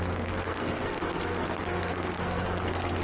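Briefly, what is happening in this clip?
Light rain pattering on an umbrella overhead, with many scattered drops ticking, over a steady low hum.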